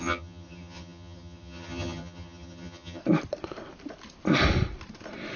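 Plastic action-figure parts being handled and pushed together by hand: a few light clicks and knocks, a sharper click about three seconds in, and a short burst of rustling noise a little later.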